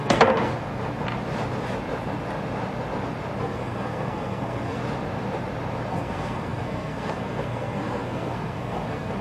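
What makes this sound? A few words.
background noise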